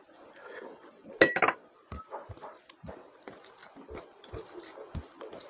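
Curry gravy poured from a small glass bowl onto rice, then the glass bowl set down on a glass saucer with a sharp clink and brief ring about a second in. After that, soft wet squelching of a hand mixing rice with gravy on a plate, with small taps.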